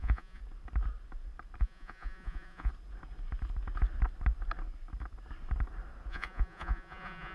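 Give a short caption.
Mountain bike riding over a rough, rocky forest trail: a steady rattle of the frame and drivetrain, with many irregular knocks from bumps and a low rumble on the GoPro's microphone.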